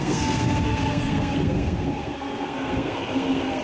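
Sydney Trains Tangara double-deck electric train running past at close range, wheels clattering on the rails with a steady hum. A few sharp clicks come about a half and one and a half seconds in.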